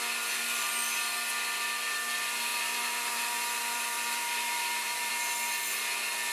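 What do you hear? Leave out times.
Angle grinder with a thin cutting disc cutting sheet steel held in a vise, its pitch dipping and recovering as the disc bites.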